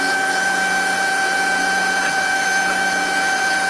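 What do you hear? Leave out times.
Steady high whine and hum of the Handley Page Victor's running aircraft systems heard inside the cockpit during its engine-start sequence.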